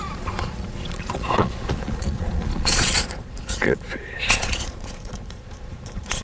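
Water splashing as a hooked bass is brought to the side of the boat and lifted out, with a sharp knock about one and a half seconds in and a louder splash about three seconds in, followed by a few smaller handling noises. The sound cuts out briefly near the end.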